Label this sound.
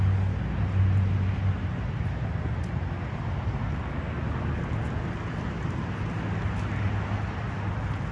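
traffic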